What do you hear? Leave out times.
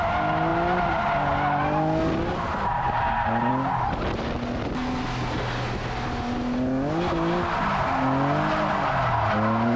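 Nissan VQ V6 engine in a 240SX drift car revving up and falling back over and over, with the rear tyres squealing in long stretches as the car slides sideways through the turns.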